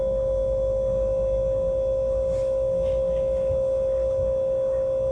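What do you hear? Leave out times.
A steady, pure, mid-pitched tone that holds unchanged throughout, with a faint low rumble beneath it.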